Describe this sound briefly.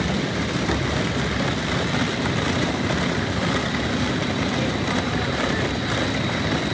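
Innovatech P3200 four-headed planetary floor grinder running steadily, its metal-bond diamonds grinding a leftover tile mortar bed off concrete. A faint high whine runs through the steady grinding noise.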